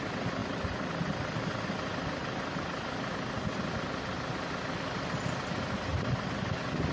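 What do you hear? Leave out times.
Steady low rumble of motor vehicle engines and road traffic, with a few brief low thumps.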